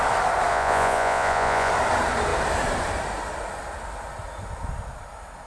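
Passenger train's coaches rolling past close by, a loud steady rush of wheels on rail that fades away over the last three seconds as the train draws off down the line.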